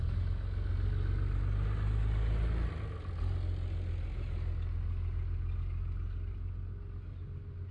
On the main street of the small town on a warm summer and mellow windy evening.
The sound of a private garden fountain, swallows in the sky, some working noise from a nearby barn yard and a tractor passing by.
Unfortunately some wind disturbances
Merscheid, Rue de Wahlhausen
Auf der Hauptstraße des kleinen Ortes an einem warmen und milden windigen Sommerabend. Der Geräusch von einem privaten Gartenspringbrunnen, Schwalben in der Luft, etwas Arbeitslärm von einer nahen Scheune und ein Traktor, der vorbei fährt. Leider einige Windstörungen.
Merscheid, rue de Wahlhausen
Sur la route principale de la petite ville, le soir d’une chaude et douce journée d’été venteuse.
Le bruit d’une fontaine privée dans un jardin, des hirondelles dans le ciel, le bruit de travaux dans une basse-cour proche et un tracteur qui passe. Malheureusement avec les perturbations sonores du vent.
Project - Klangraum Our - topographic field recordings, sound objects and social ambiences
Putscheid, Luxembourg, August 2011